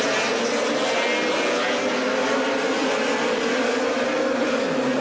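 A pack of two-stroke racing motorcycles accelerating hard together, many engine notes overlapping and rising in pitch as they pull away.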